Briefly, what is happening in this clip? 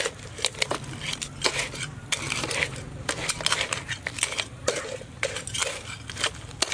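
Metal spatula and ladle scraping and clanking against a steel wok as crabs are stir-fried, the crab shells rattling against the pan in an irregular run of sharp clinks.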